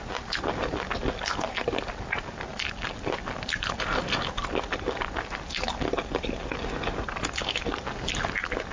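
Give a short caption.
Close-up mouth sounds of eating spicy chicken feet: biting, chewing and gnawing at skin and cartilage, with irregular wet crunches and sharp clicks all through and a few longer, noisier chewing spells.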